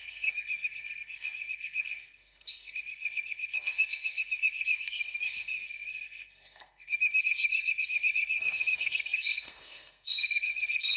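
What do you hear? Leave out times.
European goldfinch chicks begging to be fed.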